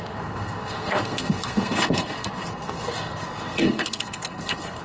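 Socket wrench turning the retaining nut of a Sumo Springs front bump stop on a Sprinter van: a few sharp metal clicks and knocks, the loudest nearly four seconds in, followed by a quick run of ratchet ticks as the nut draws tight.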